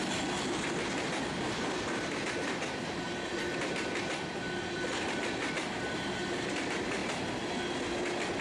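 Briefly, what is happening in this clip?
Covered hopper cars of a freight train rolling past close by: a steady rumble of steel wheels on rail with a repeating clickety-clack as the wheel sets cross the rail joints.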